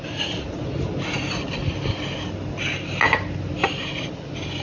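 A white plate being slid and turned on a stone countertop: several short scraping rubs, with one sharp knock a little after three seconds in.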